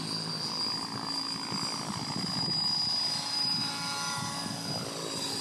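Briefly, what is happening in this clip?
Logo 800 electric radio-controlled helicopter flying 3D aerobatics: rotor-blade whoosh that swells and fades as it flips and passes, over a steady high whine.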